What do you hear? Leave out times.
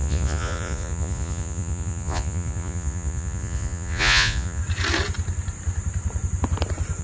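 Scattered rustles and crunches of footsteps and handling on dry leaf litter.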